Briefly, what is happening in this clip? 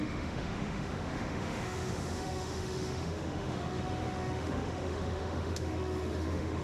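Compact track loader's diesel engine running steadily under load while it works a tree shear.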